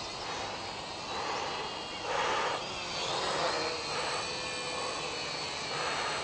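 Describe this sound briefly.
Micro quadcopter's small coreless motors and propellers whining in flight, the buzz swelling and dipping with the throttle.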